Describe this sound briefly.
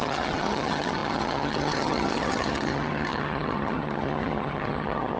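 Jet engine noise from F/A-18 fighters flying over the field: a steady, loud rush.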